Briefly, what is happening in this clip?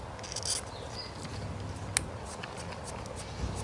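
Hobby knife blade scraping misplaced paint off the edge of a plastic model kit part: a run of small dry scrapes and ticks.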